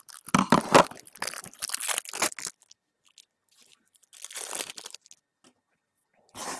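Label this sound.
plastic wrapper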